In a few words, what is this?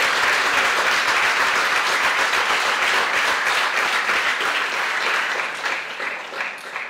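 audience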